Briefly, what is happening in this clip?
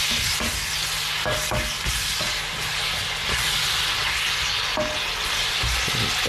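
Strips of beef and sliced peppers sizzling in a non-stick wok as they are stir-fried, the slotted spatula scraping and knocking against the pan.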